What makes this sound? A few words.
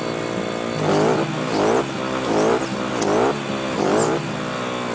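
chainsaw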